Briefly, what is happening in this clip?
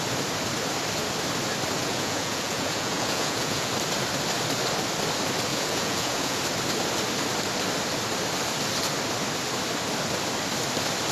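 Shallow rocky stream rushing steadily over stones, with a few faint splashes as a wet woven sack is dipped, lifted and swung in the water.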